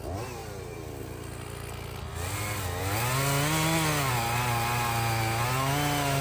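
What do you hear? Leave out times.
Two-stroke Stihl chainsaw cutting through firewood logs at full throttle.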